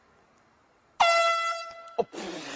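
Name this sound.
air horn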